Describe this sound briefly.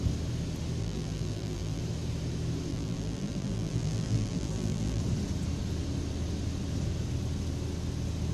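Automatic car wash heard from inside the closed car: a steady low hum throughout.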